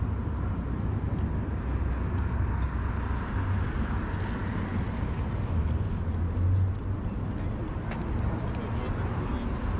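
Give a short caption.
Street traffic ambience: a steady low rumble of cars on the road.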